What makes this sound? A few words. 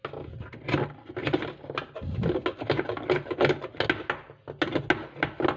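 screwdriver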